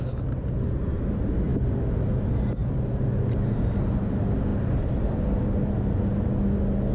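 Steady noise of busy road traffic, with a constant low engine hum underneath.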